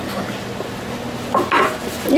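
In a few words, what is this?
voices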